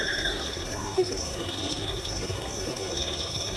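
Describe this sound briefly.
Night chorus of insects and frogs at a waterhole.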